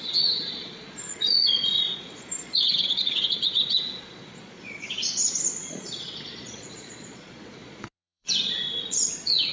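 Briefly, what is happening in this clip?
Birdsong: birds chirping and singing in quick, high, repeated phrases.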